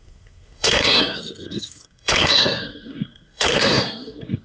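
Three rifle shots from an AR-15, spaced about one and a half seconds apart. Each is followed by the ringing of the steel silhouette target as the bullet hits it.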